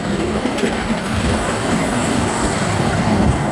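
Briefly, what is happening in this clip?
Hornby OO gauge model of the steam locomotive 71000 Duke of Gloucester running along model railway track hauling six coaches, with a steady rolling rattle of wheels on rail.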